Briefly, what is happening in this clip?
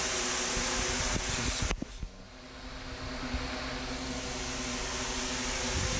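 A running fan's steady rush of air with a low motor hum.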